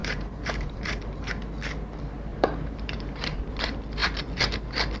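Hand pepper mill being twisted back and forth, its grinder crunching peppercorns in a run of short ratcheting clicks that quicken toward the end.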